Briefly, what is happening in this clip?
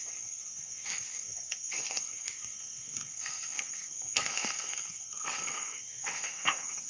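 Water sloshing and splashing in a shallow, slow forest stream as someone moves through it.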